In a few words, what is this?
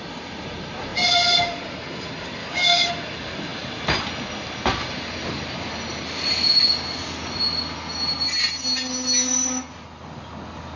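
electric train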